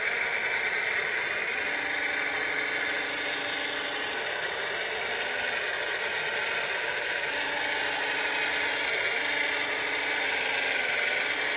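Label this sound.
RC wheel loader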